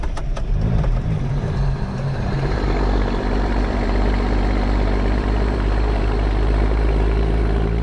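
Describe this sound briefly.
Grain truck's engine pulling under load.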